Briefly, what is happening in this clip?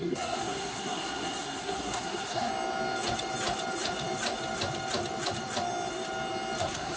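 Power hammer running with a steady motor whine.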